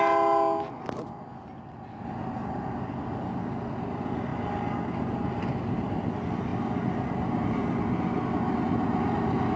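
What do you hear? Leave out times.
Freight train horn blowing four separate blasts.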